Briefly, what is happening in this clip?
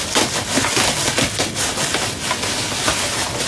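Thin plastic bag crinkling and rustling as hands rummage in it and open it, with many small sharp crackles.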